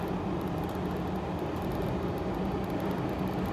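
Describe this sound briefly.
Subaru Sambar kei vehicle cruising at steady expressway speed, heard from inside the cab. Engine and tyre-and-road noise make an even drone with a steady low hum.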